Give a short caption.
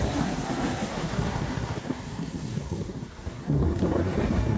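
Wind buffeting the microphone during a downhill ski run, mixed with the hiss of skis sliding on snow.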